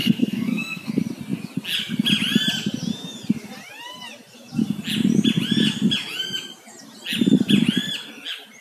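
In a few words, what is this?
bird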